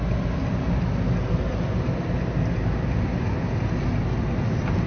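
Steady low hum inside the cab of a 2014 Nissan Titan pickup, the parked truck running, with no single event standing out.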